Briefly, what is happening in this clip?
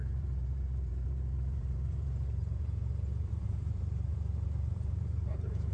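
A side-by-side buggy's engine running with a steady low drone as it drives along a dirt farm track.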